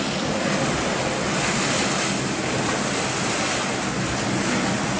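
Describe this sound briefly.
Choppy sea and waves rushing, with wind on the microphone.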